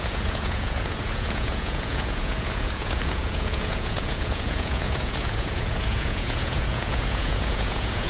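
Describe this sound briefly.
Steady rain falling on an umbrella, with a low rumble underneath.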